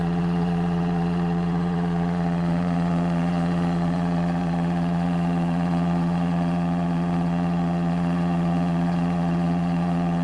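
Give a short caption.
An engine idling steadily with an unchanging low hum, no revving or change in speed.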